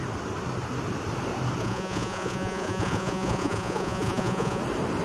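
Steady outdoor background noise of a busy open-air space: a low rumble like distant traffic, mixed with wind or surf and faint voices.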